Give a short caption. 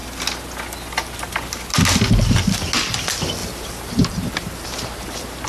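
Footsteps crunching through dry leaves and twigs, an irregular run of snaps and crackles.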